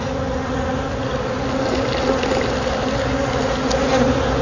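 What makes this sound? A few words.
honey bees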